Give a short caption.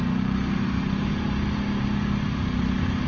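ATV engine running at a steady pace while riding over gravel.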